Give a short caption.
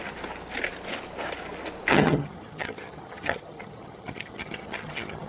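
Crickets chirping steadily in a night ambience.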